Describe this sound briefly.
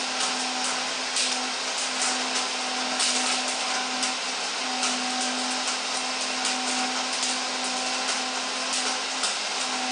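High-speed countertop blender running at full speed, churning coconut milk with dates, turmeric and ginger into a creamy drink.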